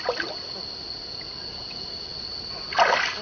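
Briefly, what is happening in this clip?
Riverside ambience: a steady high-pitched insect drone over running water.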